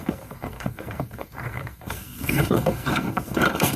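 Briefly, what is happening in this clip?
Irregular clicks, scrapes and rustles of cables and plastic connectors being handled while a VGA cable is plugged into a micro HDMI to VGA adapter.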